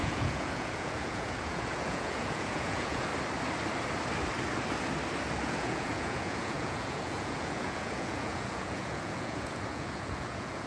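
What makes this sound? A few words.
stream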